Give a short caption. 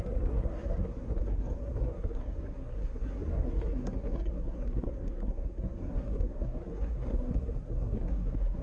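Wind buffeting a handlebar-mounted GoPro as a mountain bike rolls over a rough stony gravel track, with the tyres crunching over loose stones and frequent clicks and rattles from the bike.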